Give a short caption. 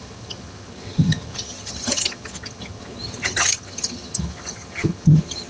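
Thin plastic resealable card bags crinkling and rustling as they are handled, in several short scattered bursts with quiet gaps between.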